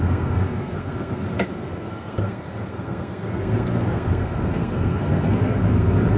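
Car running, heard from inside the cabin as it pulls out and drives off: a low engine and road rumble that grows louder from about halfway through as the car picks up speed, with a few faint clicks.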